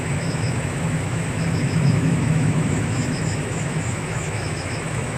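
Crickets and other insects chirping faintly: a steady high trill with short chirps in quick groups of three or four about once a second, over a low steady hum.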